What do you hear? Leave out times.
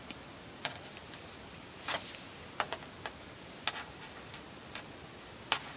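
Hands handling knotting cord: scattered faint clicks and ticks of fingers and cord.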